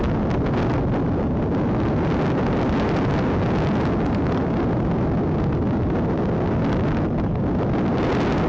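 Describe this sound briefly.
Wind buffeting the camera's microphone: a loud, steady rushing noise that covers everything else.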